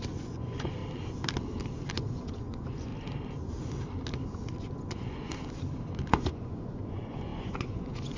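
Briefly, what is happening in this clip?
Trading cards in rigid clear plastic holders being handled and sorted: scattered light clicks and taps of plastic against plastic, with soft sliding scrapes, over a steady low hum.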